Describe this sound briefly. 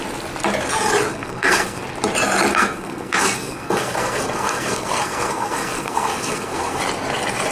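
Thick masala paste of ground onion and tomato with spices frying in a kadhai.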